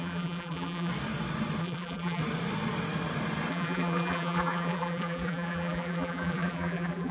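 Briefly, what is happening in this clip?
Helicopter running on the ground with its main rotor turning: a steady engine drone and hiss.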